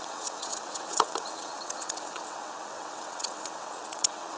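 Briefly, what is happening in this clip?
A hawfinch cracking and picking over sunflower seeds on a feeder tray: irregular sharp clicks and cracks, some in quick clusters, over a faint steady hiss.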